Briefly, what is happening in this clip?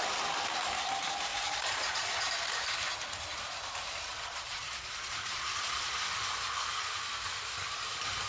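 Plarail battery-powered toy train set running: a small motor's steady whir and the rattle of plastic parts.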